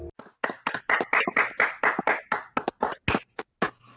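Two people clapping their hands, a quick run of sharp claps, several a second, starting about half a second in and lasting about three seconds.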